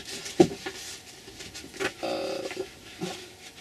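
Paper sheets being handled on a craft table: light rustling and a few sharp taps, with a brief squeak just after two seconds in.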